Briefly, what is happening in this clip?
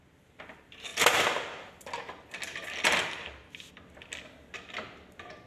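Plastic burette clamp being handled and fitted onto the metal rod of a burette stand.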